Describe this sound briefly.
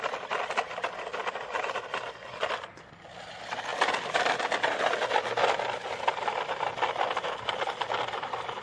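Toy RC monster truck driving over loose gravel.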